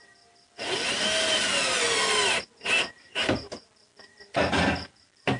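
Cordless drill driving screws into a wooden cabinet frame: one run of about two seconds with the motor's pitch rising and falling, then a few short bursts.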